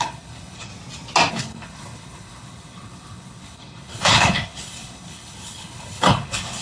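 Sharp knocks of kitchen cabinetry being opened and shut, four in all, the loudest about four seconds in.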